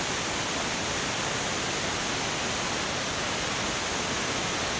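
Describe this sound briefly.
Air rushing past a camera mounted on the wing of an L-39 Albatros jet in flight: a loud, steady hiss with no distinct engine tone standing out.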